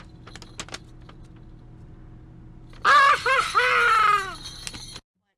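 Small bells on a jester's hat jingling faintly at first. About three seconds in, a loud high-pitched voice gives a short cry: two quick notes, then a longer one that falls in pitch. The sound cuts off suddenly about a second later.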